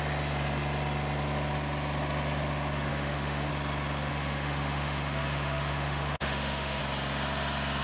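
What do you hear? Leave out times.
Kubota BX compact tractor's three-cylinder diesel engine running steadily at a constant speed.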